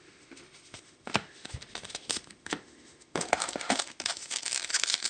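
Trading cards being handled and flicked through, with a few separate sharp clicks. About three seconds in, a dense, continuous crinkling starts as a foil card pack wrapper is handled and torn open.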